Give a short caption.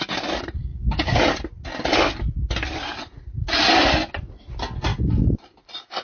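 Hand scraping at a stone hearth.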